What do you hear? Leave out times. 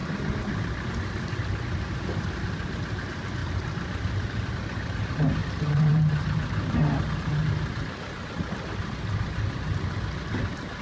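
Land Rover Defender 110's 300Tdi four-cylinder turbodiesel running at low revs as the vehicle crawls up over rocks.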